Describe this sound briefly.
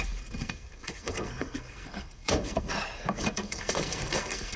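Plastic heater and blower box being worked loose from a truck's firewall by hand: irregular knocks, clunks and rattles of plastic against sheet metal.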